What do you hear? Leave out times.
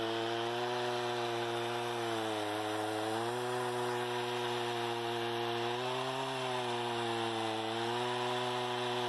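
Gas chainsaw in an Alaskan chainsaw mill idling.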